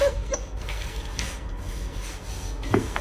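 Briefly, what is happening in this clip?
A cat's paw scratching and rubbing at a painted wall.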